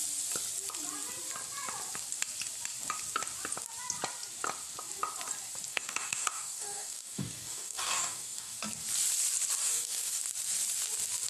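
Chopped garlic sizzling in hot cooking oil in a pan, starting suddenly as it goes in: a steady hiss full of small crackling pops. It is stirred with a wooden spatula near the end, with a low knock shortly before and the sizzle growing louder.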